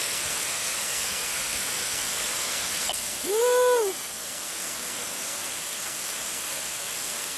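Waterfall rushing steadily over rock ledges, heard close on the microphone. About three and a half seconds in, a person's voice gives a brief rising-then-falling sound, louder than the water.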